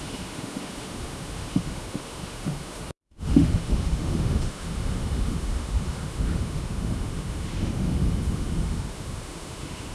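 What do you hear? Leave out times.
Wind buffeting the microphone outdoors, an uneven low rumble that swells and eases.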